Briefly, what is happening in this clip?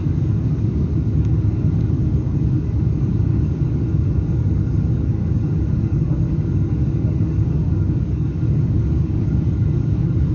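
Steady low rumble of a Boeing 747-8 heard inside the cabin, unchanging throughout.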